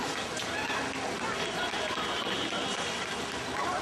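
Scattered sharp clicks and knocks, several a second, over distant voices.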